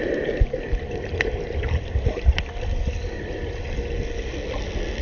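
Muffled underwater water noise as heard by a submerged camera: a steady low rumble and rush with scattered short clicks and pops.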